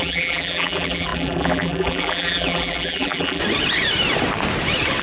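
Steady wind and surf noise on the microphone, with a few faint high rising-and-falling sounds and a few light clicks.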